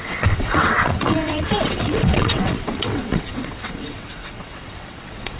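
Handling noise of someone moving about inside a car right next to the phone: rustling and a run of small clicks and knocks, the loudest about half a second and two seconds in. It falls away to a faint background from about halfway.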